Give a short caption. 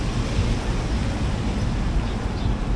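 Steady city street noise.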